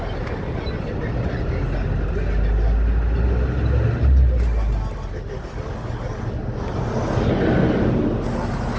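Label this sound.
road traffic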